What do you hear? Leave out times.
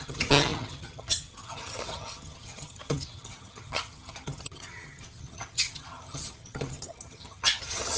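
Eating sounds of a person eating rice and curry by hand: chewing and lip smacking, with wet squishing as fingers mix rice and gravy on a steel plate. Irregular clicks and taps come throughout.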